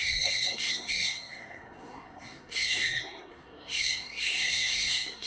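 Sun conures screeching in repeated loud, harsh bursts, with a pause of about a second near the middle.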